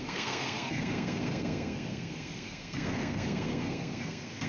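Heavy metal bangs and thuds in a steel tank fabrication workshop: four sudden blows, a little after the start, about a second in, at three seconds and near the end, each dying away over a second or so.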